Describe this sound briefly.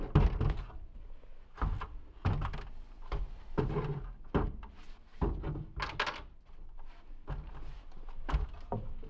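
Irregular wooden thunks and knocks as a strip of lumber is handled and set against wood ceiling framing from a stepladder.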